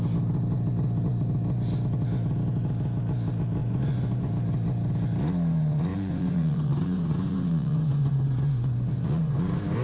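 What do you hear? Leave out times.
Arctic Cat snowmobile engine revving up and down over and over as it pushes through deep powder snow.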